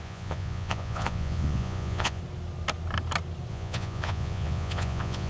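Steady low rumble of an engine, with irregular sharp clicks and knocks over it.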